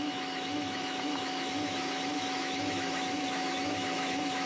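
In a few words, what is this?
3D printer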